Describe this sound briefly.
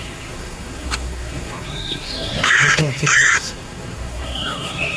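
Crested ibises at their roost calling.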